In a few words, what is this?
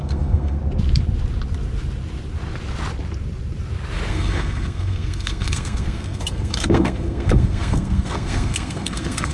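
SUV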